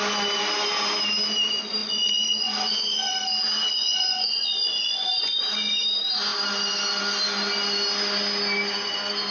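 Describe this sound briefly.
Freight train's covered hopper cars rolling past, their steel wheels squealing in several high, wavering tones over a low steady hum.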